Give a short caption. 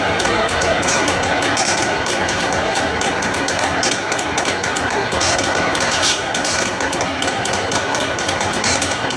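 Diesel locomotives running and moving on the rails, their wheels clicking and clacking over the track.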